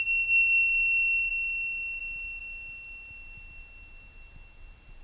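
A small high-pitched bell struck in a quick run of rings, the last strokes right at the start, then its single clear tone ringing on and fading away over about five seconds.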